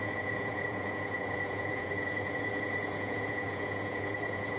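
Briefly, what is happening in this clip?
Myford ML7 lathe running steadily.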